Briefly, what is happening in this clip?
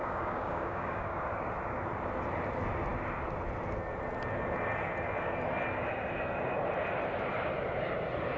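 Airbus A350 airliner's Rolls-Royce Trent XWB turbofans on landing approach.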